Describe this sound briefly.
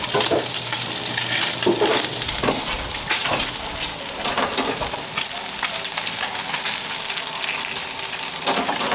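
Metal clinks and knocks of wire grill racks being handled as mackerel are laid in a stainless-steel fish grill.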